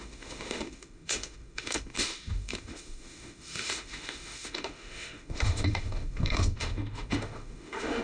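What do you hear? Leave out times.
Vacuum cleaner canister and its metal latch clamp being handled: irregular clicks, knocks and rattles.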